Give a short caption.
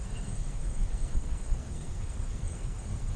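Insects trilling, a steady high-pitched drone that does not let up, over a low rumbling noise.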